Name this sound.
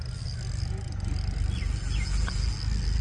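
insect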